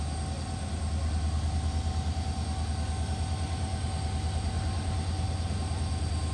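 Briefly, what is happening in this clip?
ALCO WDG3A diesel locomotive chugging slowly as it hauls a goods train past, a steady low throb.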